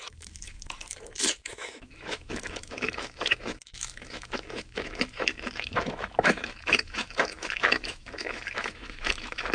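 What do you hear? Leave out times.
Close-miked chewing of sauced fried chicken and rice, crunchy and wet.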